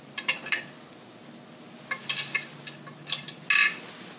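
Small glass test tubes clinking and tapping lightly as they are handled: a few soft clicks, a cluster of ringing clinks, then a sharper clink near the end.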